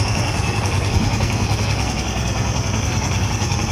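Small farm-machine diesel engine idling steadily.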